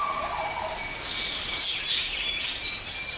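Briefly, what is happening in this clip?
Forest ambience: birds chirping and calling over a steady high insect drone.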